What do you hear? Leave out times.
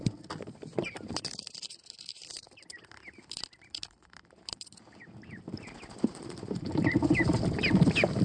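Pekin ducklings scuffling and rustling right against the microphone in wood-shavings bedding, with many sharp taps and a few short peeps.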